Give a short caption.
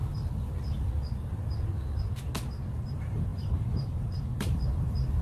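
A few sharp wooden clicks and knocks as beehive frames are pried loose and lifted from a hive box.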